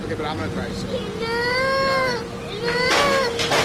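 A cat meows, ending in one long call that rises and falls, then two sharp knocks on a wooden door near the end.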